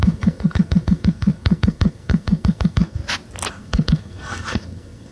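Rapid fingertip taps on a Samsung smartphone's on-screen keyboard, about six a second, deleting a typed search query one character at a time, followed by a few scattered taps. A short rush of noise comes at the start.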